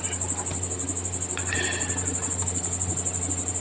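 Steady background with no speech: a low electrical hum under a continuous high-pitched pulsing trill, like a cricket's. There is a faint click about a second in.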